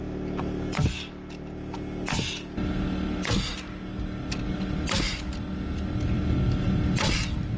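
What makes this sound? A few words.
nail gun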